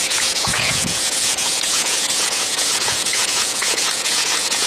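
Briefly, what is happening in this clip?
320-grit sandpaper rubbed by hand along a wooden rifle stock in quick back-and-forth strokes, a steady scratchy hiss. This is the final fine-grit sanding that smooths the wood before staining.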